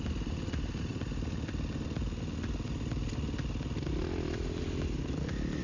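Enduro dirt bike engines running close to the microphone with a steady low chatter. About three and a half seconds in, a second bike's engine note rises and wavers as it is ridden off.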